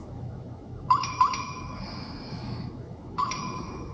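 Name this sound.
ding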